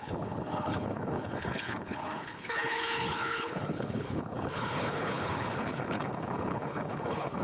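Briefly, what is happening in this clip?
Diesel locomotive horn of the WDG3A-hauled express sounding: fainter steady notes first.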